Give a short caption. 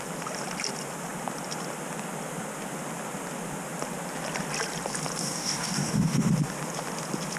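Steady wind noise outdoors on open ground.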